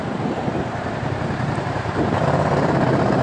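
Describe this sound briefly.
Yamaha MT-07's 689 cc parallel-twin engine through a Tiger full aftermarket exhaust with decat headers, running loud at low speed and idling in stop-and-go traffic. The revs rise and fall several times.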